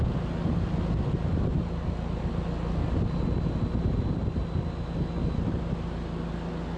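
Trane central air conditioner's outdoor condenser unit running, its fan blowing air up through the top grille and rushing over the microphone, over a steady low hum.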